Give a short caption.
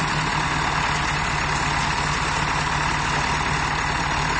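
A Massey Ferguson tractor's diesel engine idling steadily.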